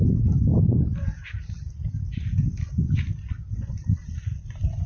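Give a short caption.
A herd of Kankrej cattle walking and grazing through dry scrub, heard under uneven rumbling gusts of wind on the microphone.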